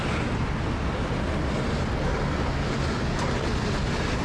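Steady rushing roar of water pouring over a spillway, with wind buffeting the microphone.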